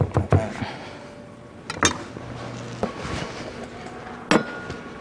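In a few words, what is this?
kitchen knife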